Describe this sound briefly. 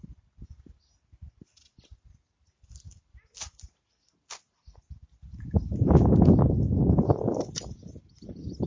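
Half-moon edging tool being pushed into turf and soil, slicing through the grass.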